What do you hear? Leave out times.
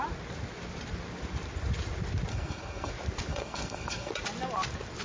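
A horse's hooves beating on gravel footing as it trots around on a long line.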